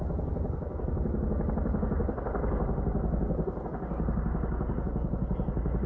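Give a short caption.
Tandem-rotor Chinook helicopter flying overhead, its rotor blades beating rapidly and loudly.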